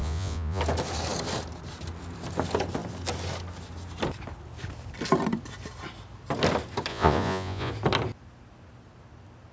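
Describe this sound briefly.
Long thin wooden boards knocking and clattering against each other and the sawhorses as they are handled and laid down, in a string of sharp knocks.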